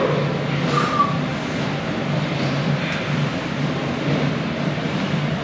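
Steady gym room noise with a short grunt from a powerlifter bracing under a heavy barbell back squat just after the start, and a brief faint ping about half a second in.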